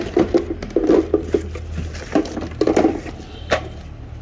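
Hard plastic clattering and knocking as power-tool battery chargers are handled and set down, a quick run of sharp clicks and knocks that thins out near the end.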